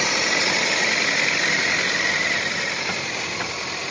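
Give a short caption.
Sonalika DI 750 tractor's diesel engine running steadily under load while it pulls a fully loaded trolley.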